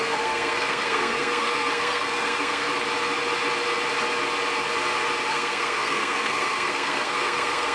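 Benchtop mini metal lathe running at steady speed, its motor and spindle gearing giving a steady whine over an even hiss as a turning cut is fed by hand.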